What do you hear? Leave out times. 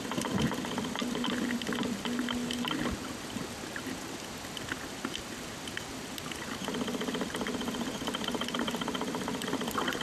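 Underwater ambience picked up by a submerged camera: a dense, continuous crackle of tiny clicks over a low hum.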